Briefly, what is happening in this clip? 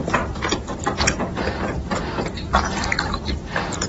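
Soft, scratchy strokes of a pet brush through a dog's coat.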